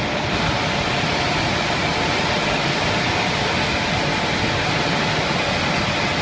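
Conveyor dryer oven for screen-printed and digitally printed garments running with its belt moving: a steady, even rushing noise of its fans and drive.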